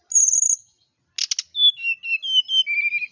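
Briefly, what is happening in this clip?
Brown-chested jungle flycatcher singing in repeated phrases of sharp ticks and falling whistled notes, with short pauses between phrases.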